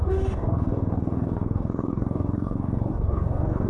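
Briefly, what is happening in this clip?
Royal Enfield single-cylinder motorcycle with a loud exhaust thumping while riding in traffic, the throttle opening and closing several times.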